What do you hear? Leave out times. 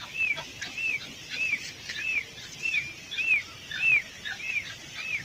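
Newly hatched peafowl chicks peeping.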